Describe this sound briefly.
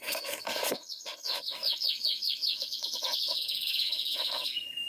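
Domestic canary singing.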